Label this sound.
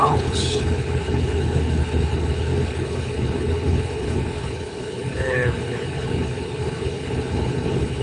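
engine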